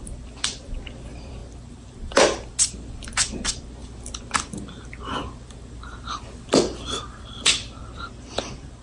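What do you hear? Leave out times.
Soft clicks and smacks of hands and mouth from a person signing.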